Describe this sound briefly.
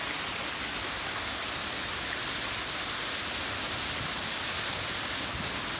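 Park fountain running: many water jets spraying around a central rock and splashing into the pool below, a steady rush of falling water.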